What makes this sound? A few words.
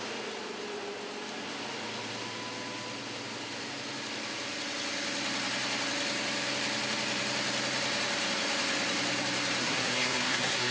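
boat engine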